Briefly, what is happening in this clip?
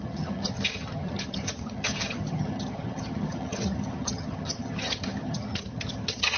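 Close-miked mouth sounds of a person eating cooked clams: many short, irregular wet smacks and sucks as the meat is pulled off the shells, over a faint steady hum.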